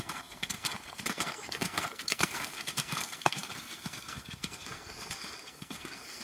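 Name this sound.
horse hooves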